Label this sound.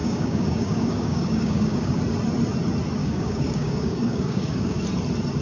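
traffic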